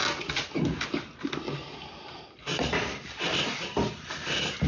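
Close-up eating noises: chewing and mouth smacking with scattered clicks, one sharp click about three seconds in.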